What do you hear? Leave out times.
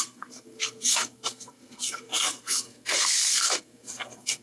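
Greeting-card crafts and a paper gift bag being handled: a run of short paper rustles and taps.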